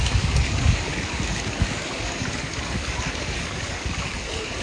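Small fountain jets splashing into a pond, a steady trickle of water, with low rumbles of wind on the microphone in the first second.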